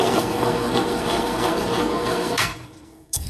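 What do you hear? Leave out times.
Drill press running a half-inch twist drill through metal bar stock.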